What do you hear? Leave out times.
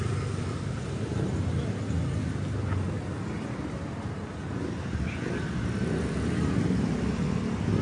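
Motorcycles and cars pulling away and passing close by at a street crossing, their engines running with pitch rising and falling.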